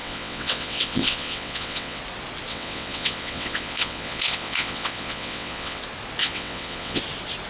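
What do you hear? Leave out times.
Irregular, light clicks and taps of 3D-printed plastic puzzle pieces being handled and snapped together.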